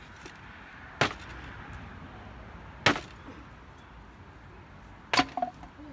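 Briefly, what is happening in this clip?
Scrap wooden boards being struck and broken.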